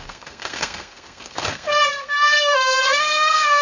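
Young Asian elephant trumpeting: one long, brassy call that begins about halfway in and lasts about two seconds, its pitch sagging slightly at the end. A short sharp crack comes just before it.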